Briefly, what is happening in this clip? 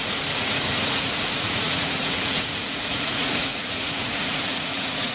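New Holland combine harvester running as it harvests corn: a steady machine hum at one constant pitch under a dense, even hiss.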